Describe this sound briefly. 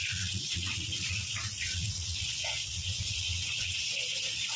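Irregular crisp snips of leafy greens being cut against a bonti blade, over a steady hiss and a low hum.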